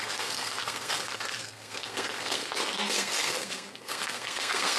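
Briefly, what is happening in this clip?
Gift wrapping crinkling and rustling in irregular handfuls as a package is unwrapped by hand.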